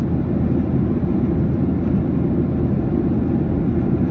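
Boeing 737-800 cabin noise in flight, heard from inside the cabin: a steady, deep rumble of the CFM56 engines and air rushing past the fuselage, with no change in pitch or level.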